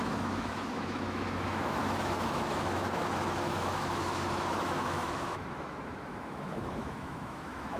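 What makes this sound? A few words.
traffic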